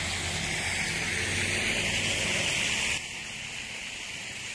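Steady outdoor background hiss with a low hum underneath, dropping abruptly in level about three seconds in.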